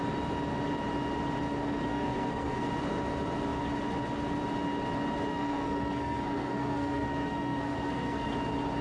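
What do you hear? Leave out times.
Interior ride noise of a 1994 TMC RTS bus cruising at a steady speed: the Detroit Diesel Series 50 engine drones, with a steady high whine from the Allison transmission and driveline.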